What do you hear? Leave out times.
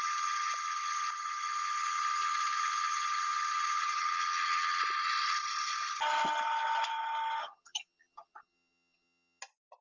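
Drill press driving a hole saw through a steel flat bar: a steady high-pitched cutting whine with a metallic hiss.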